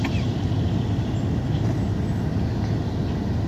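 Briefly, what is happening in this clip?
Bus engine idling while the bus stands still, a steady low rumble heard from inside the cabin.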